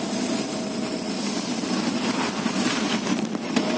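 Vehicle engine and road noise heard from inside the cabin while driving slowly at night, a steady hum with a faint whine in it. A couple of light knocks come near the end.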